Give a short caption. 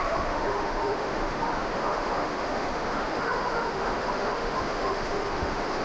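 Steady outdoor ambience: an even rushing noise.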